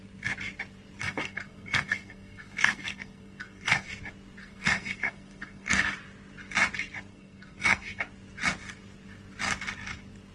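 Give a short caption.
Kitchen knife chopping fresh dill on a wooden cutting board.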